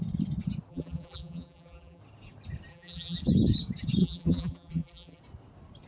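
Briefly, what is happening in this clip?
Small songbirds chirping around a feeding station, many short, high calls scattered throughout.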